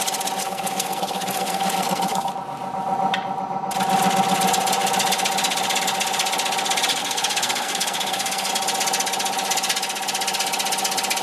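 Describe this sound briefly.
Wood lathe running with a gouge cutting the face of a large basswood platter: a steady motor hum under the rough hiss of the cut.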